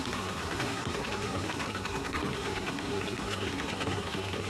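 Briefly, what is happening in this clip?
HO scale model train running past, a Pennsylvania Railroad steam locomotive with its cars.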